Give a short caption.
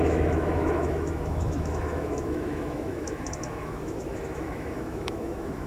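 Distant airliner jet engines rumbling across an airfield.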